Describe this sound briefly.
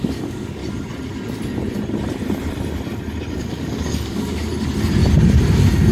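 Coal cars of a freight train rolling past.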